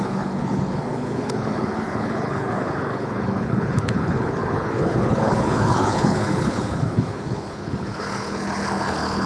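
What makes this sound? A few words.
road traffic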